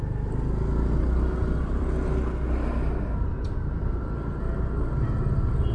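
Motorcycle riding along at low speed: steady engine and road noise, with heavy wind rumble on the microphone.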